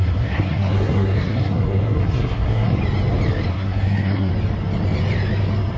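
Shrimp boat's engine running with a steady low drone.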